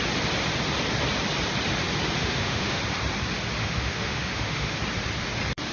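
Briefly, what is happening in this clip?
Steady rush of falling water from a waterfall.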